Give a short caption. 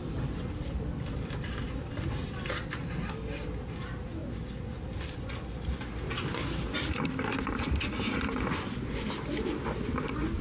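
Card-and-plastic fidget spinner packaging being handled and opened: faint rustling.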